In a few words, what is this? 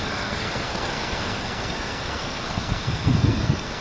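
wind noise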